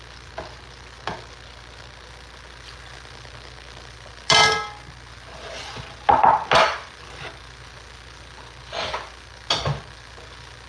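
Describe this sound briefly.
Metal tongs clinking against a stainless steel stockpot and a ceramic bowl while spaghetti is served. There are a few scattered short knocks and clinks.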